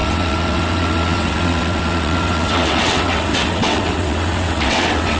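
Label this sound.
crane engine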